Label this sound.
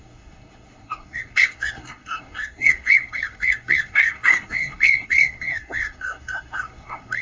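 puppy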